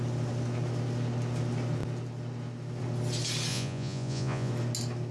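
A steady low hum with several overtones runs throughout. About three and a half seconds in, a screwdriver on the metal cover of the circulating pump's wiring box makes a brief metallic scrape, followed by a couple of small clinks.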